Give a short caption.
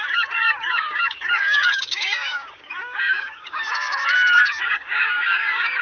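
A large flock of birds honking and calling over one another without pause.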